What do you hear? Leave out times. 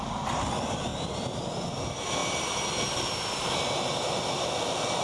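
Small turbojet engine starting on hawthorn tincture, a medicinal alcohol, with no kerosene.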